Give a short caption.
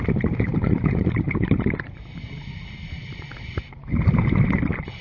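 A scuba diver breathing through a regulator underwater.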